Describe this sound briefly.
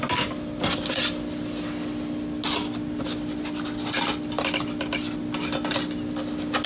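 Disc-tray mechanism of an old Magnavox DVD player clicking and ratcheting, with several sharp clicks at irregular intervals over a faint steady hum.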